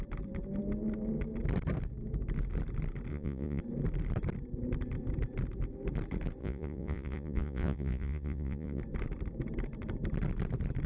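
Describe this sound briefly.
Road traffic on a city street: cars passing close by with a loud low rumble and crackle.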